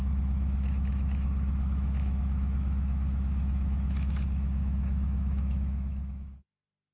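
Tank engine running at a steady idle, a loud, even low rumble with a fast regular pulse. It cuts off suddenly about six and a half seconds in.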